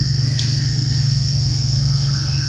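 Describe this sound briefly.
Natural outdoor ambience: a steady high-pitched insect drone with scattered short bird chirps throughout.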